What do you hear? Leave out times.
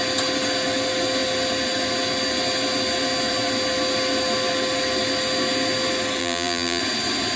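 Wood lathe running steadily as a bowl is turned: a constant motor whine over an even rush of cutting noise from the tool on the spinning wood.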